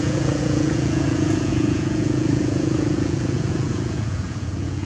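An engine running with a steady low hum, which fades about four seconds in.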